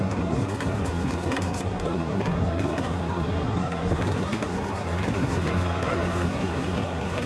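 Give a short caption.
Steady low rumble of engine and road noise heard inside the cabin of a moving GAZelle minibus.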